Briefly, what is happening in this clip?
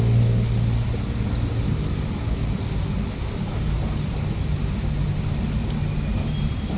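Steady hiss of fritters frying in hot oil in a pan over a wood fire.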